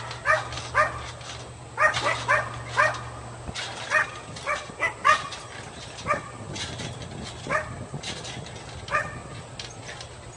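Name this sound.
dog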